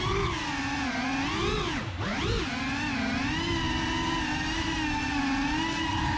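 GEPRC CineLog35 cinewhoop FPV drone's motors and ducted propellers whining, the pitch rising and falling with the throttle. Near the end the pitch dives steeply and the sound cuts off.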